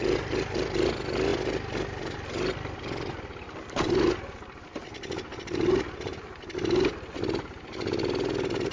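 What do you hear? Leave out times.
Small dirt bike's engine running.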